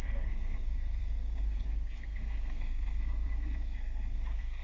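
Steady low rumble aboard a small aluminum fishing boat at sea: the boat's motor running and wind buffeting the microphone, with a few faint knocks.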